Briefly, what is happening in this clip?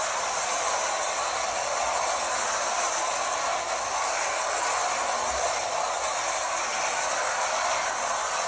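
Wind-up tin toy train running steadily around its tin track: the clockwork motor whirring and the wheels running on the sheet-metal rails.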